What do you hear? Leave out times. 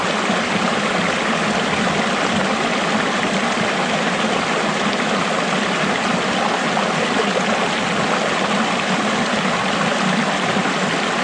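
Shallow mountain creek rushing steadily over flat rock ledges and small cascades.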